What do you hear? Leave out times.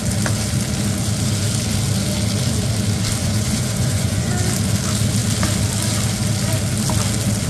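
Fried rice sizzling steadily in a nonstick frying pan as a nylon slotted spatula stirs and turns it, with a few faint taps of the spatula on the pan. A steady low hum sits underneath.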